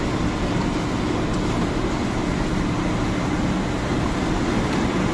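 Steady road and engine noise heard from inside a moving vehicle driving on a wet highway, with a low, even hum.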